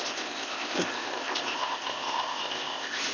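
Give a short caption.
OO gauge model steam locomotives running along the track, their small electric motors whirring and the wheels rattling over the rails, with occasional sharp clicks.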